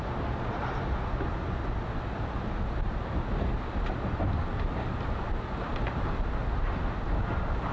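Steady roar of wind buffeting the microphone, mixed with the rush of tsunami floodwater surging through a harbour. It is a dense, even noise heaviest in the low end, with no distinct events.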